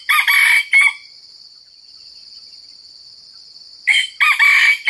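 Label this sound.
junglefowl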